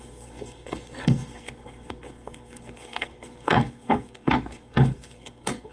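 A tarot deck being shuffled by hand, the cards slapping together in sharp clicks. It is quiet at first; from about three and a half seconds in comes a run of card slaps roughly every half second.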